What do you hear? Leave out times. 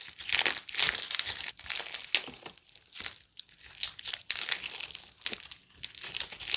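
Clear mint slime full of small air bubbles being squeezed, folded and stretched by hand, giving a dense, irregular crackle of tiny clicks and pops in surges.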